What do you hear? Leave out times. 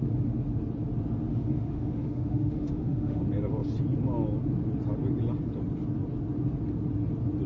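Steady low road and engine rumble inside the cabin of a car moving at highway speed.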